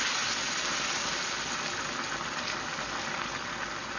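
Pasta with cabbage and spices in a hot kadai (wok), sizzling and bubbling hard just after hot water has been poured in. It is a steady hiss that slowly eases.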